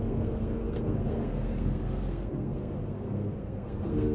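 A vehicle driving, its engine and road noise a continuous low rumble.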